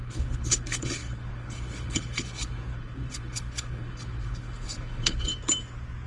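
Small metal parts and tools of a disassembled Shimano Stella spinning reel clicking and clinking as they are handled, in quick irregular ticks, with a couple of brief metallic rings about five seconds in. A steady low hum runs underneath.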